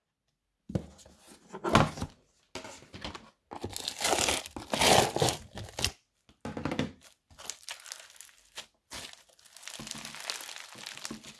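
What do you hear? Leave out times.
Hands squeezing and pulling apart a lump of floam, slime packed with foam beads, the beads crackling and crunching in irregular bursts with a few sharper pops.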